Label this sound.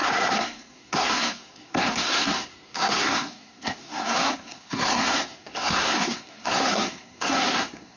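scraping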